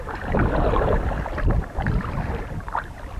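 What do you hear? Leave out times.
Kayak paddle strokes.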